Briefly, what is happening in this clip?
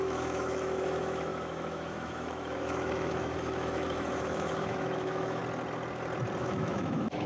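John Deere compact tractor's diesel engine running steadily at working speed as it drives with a load in the front-loader grapple, its pitch shifting briefly a few times.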